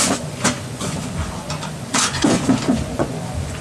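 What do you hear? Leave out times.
A few scattered light clicks and knocks.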